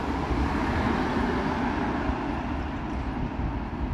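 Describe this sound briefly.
Street traffic: a passing vehicle.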